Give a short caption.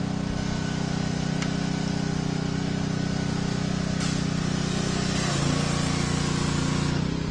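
Gas-engine pressure washer running steadily, with the hiss of the spray coming and going as the wand's trigger is pulled and released; the engine note dips briefly several times as the load changes.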